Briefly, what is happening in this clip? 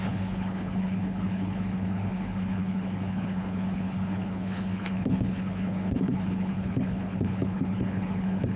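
Fireworks going off.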